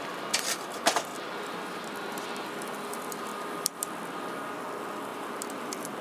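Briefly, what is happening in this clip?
Scattered clicks and clinks of small gear being handled.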